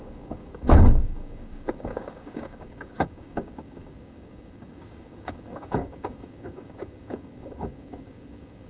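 A Mazda RX-8's door shuts with a single heavy thump about half a second in, followed by scattered small clicks and taps inside the cabin.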